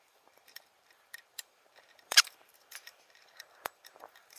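Small metal clicks and scrapes of a multitool and a pointed tool working at a steel pivot pin and its retainer on a backhoe arm, with one sharper click about two and a half seconds in.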